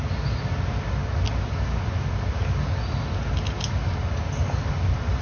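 Steady low room hum, with a few faint clicks and ticks from fingers handling the small camera and its plastic wire plug.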